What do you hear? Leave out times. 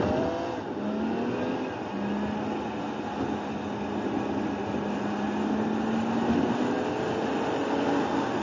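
Volvo FM truck's engine heard from inside the cab, played back fast for a time-lapse, so its note sweeps up and down over and over.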